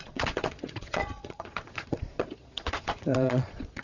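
Several sledgehammers striking rock by hand, breaking it small for a stone crusher: an irregular run of sharp knocks and cracks, several a second, one ringing briefly.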